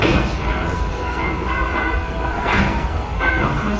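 Steady low background rumble with faint distant voices talking, and a few brief soft knocks.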